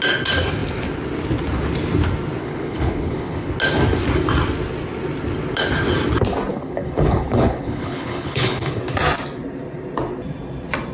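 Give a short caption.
Scattered clinks and knocks of kitchenware.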